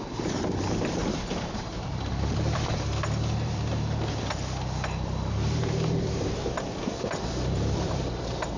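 An off-road vehicle's engine running, heard from inside the cab as it drives a snowy track. The engine note swells and eases a few times, with scattered sharp clicks and knocks over the top.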